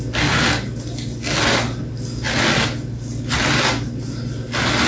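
Hand-held rotary pineapple corer-slicer turning down through the flesh of a pineapple, giving a faint rasping scrape that comes back about once a second, once with each turn of the handle.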